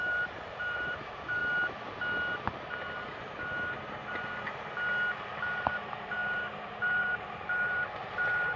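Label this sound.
reversing alarm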